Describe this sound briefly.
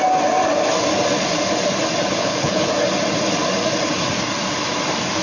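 LMS 4F 0-6-0 steam locomotive No. 43924 hissing steadily from its open cylinder drain cocks.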